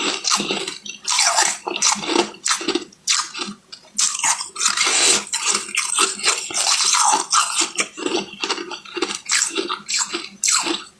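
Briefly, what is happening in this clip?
Close-up crunching and chewing of hard ice: many short, sharp bites and cracks at an irregular pace.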